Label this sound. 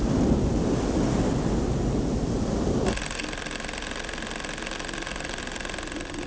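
machine hum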